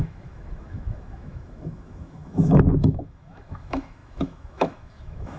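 Scattered knocks and clunks on a plastic kayak as a hooked bream is brought aboard. The loudest is a dull thump about two and a half seconds in, followed by a few sharp taps a second or two later.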